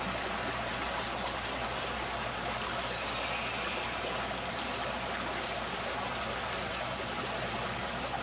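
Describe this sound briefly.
Shallow river running over stones: a steady rush of flowing water.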